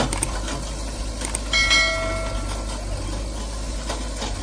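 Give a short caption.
Diesel engines of a JCB 3DX backhoe loader and a Mahindra 575 DI four-cylinder tractor running steadily.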